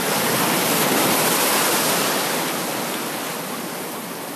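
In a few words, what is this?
ocean waves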